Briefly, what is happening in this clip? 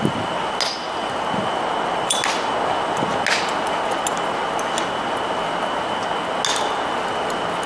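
Cast iron skillet and thermite slag ticking and pinging as they cool after a thermite burn-through: about six sharp, separate cracks scattered over a faint steady hiss.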